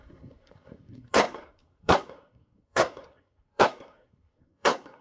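Pistol fired five times in a steady string, one shot roughly every second, each a sharp crack with a brief echo.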